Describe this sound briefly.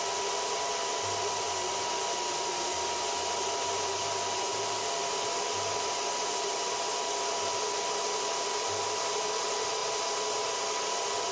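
Small handheld hair dryer running steadily, its fan noise carrying a constant high hum, blowing warm air onto a phone's back cover to soften the adhesive.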